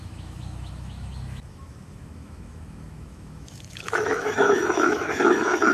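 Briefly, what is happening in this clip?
A wet shil pata (flat stone grinding slab) being scrubbed clean.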